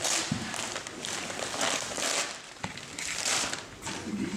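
Gift wrapping paper being torn and crinkled as a present is unwrapped, in several quick rips.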